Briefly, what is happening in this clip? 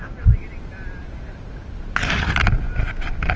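Handling noise from a camera strapped to a dog's back as the dog moves: fur and harness rubbing against the mount.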